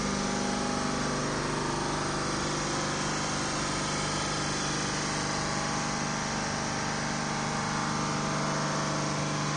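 Gram ammonia refrigeration compressor running steadily under power: a loud, even machine noise with a constant low hum and no change in speed.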